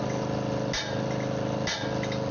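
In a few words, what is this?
hammer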